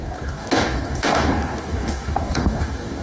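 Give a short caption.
Willcox & Gibbs hand-crank chain-stitch sewing machine running, its looper mechanism clicking and clattering with sharp, uneven ticks.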